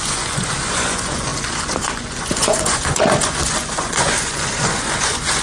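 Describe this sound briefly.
Plastic bubble wrap crinkling and rustling as it is pulled apart and cut with scissors, with a few faint snips and clicks scattered through.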